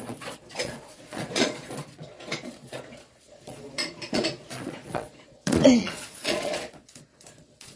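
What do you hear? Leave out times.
Long chopsticks stirring in a metal cooking pot, clinking and knocking against its rim and sides in irregular taps.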